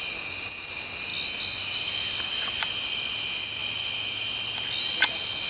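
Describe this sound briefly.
Night insects chirping: several steady high trills.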